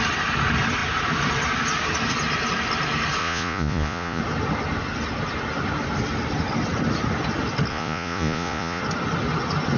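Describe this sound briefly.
Steady road and engine noise inside a car driving at highway speed.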